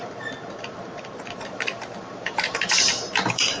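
Computer keyboard typing: a run of quick key clicks, few and faint in the first half and coming thick and fast in the second half.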